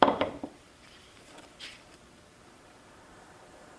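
A short knock and scrape of a plastisol injector being set into the sprue of a clamped aluminium soft-plastic bait mold, then near-quiet while the plastisol is pushed in, with one faint scuff about two seconds in.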